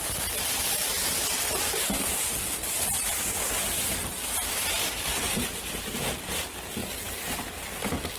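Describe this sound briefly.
Thin plastic packaging bag crinkling and rustling as hands pull it off and unwrap a wall fan's motor unit, a continuous, uneven crackle.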